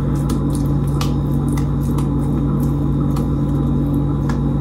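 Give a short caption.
Soft, quiet squishing of a mashed potato and spinach kebab mixture being pressed and rolled into patties between oiled hands, with faint scattered clicks over a steady low hum.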